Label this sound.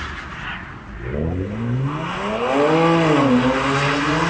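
car engine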